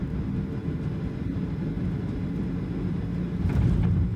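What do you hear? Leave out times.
Inside the cabin of a Boeing 737-700: a steady low roar from its CFM56-7B engines and the airflow on final approach.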